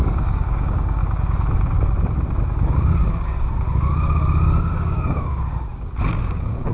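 Motorcycle engine running at low speed, picked up by a camera mounted on the bike, with a heavy low rumble throughout. The engine note rises and falls once in the middle, and a short knock comes a little after five and a half seconds in.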